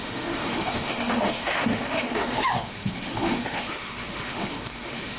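A baby in a wheeled plastic baby walker rolling over a hardwood floor, with short vocal squeals from the baby that fall in pitch, the loudest about one and a half and two and a half seconds in.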